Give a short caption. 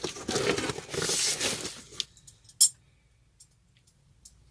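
Packing tape being torn off a cardboard shipping box and the flaps pulled open, a crinkling, tearing rustle.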